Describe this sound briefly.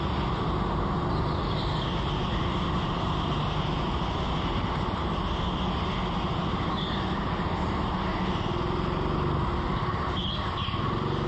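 Go-kart heard onboard while lapping an indoor track at speed: a steady loud motor and rushing noise.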